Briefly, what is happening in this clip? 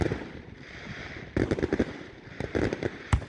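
Aerial fireworks going off.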